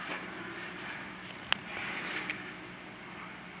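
Handling noise from a plastic wiring connector and its sleeve being turned in the fingers: a single sharp click a little under two seconds in, with a couple of fainter ticks, over a steady low background hum.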